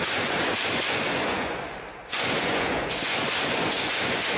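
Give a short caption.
Rifle gunfire at close range in a room.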